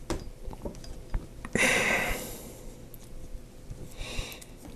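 Light clicks and taps of small steel folding-knife parts being handled and fitted together, with a breath about two seconds in and another near the end.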